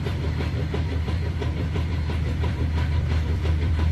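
A steady low mechanical hum with a faint, fast, even clatter over it.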